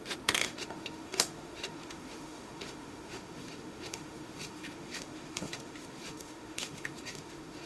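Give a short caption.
Raw salad vegetables being chewed with a crunch, with light clicks of a plastic fork.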